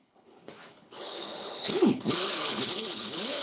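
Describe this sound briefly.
Handheld grinder/sander with a 36-grit fiber resin disc grinding paint and rust off a steel wheel arch, its motor pitch wavering as the disc is pressed and eased off.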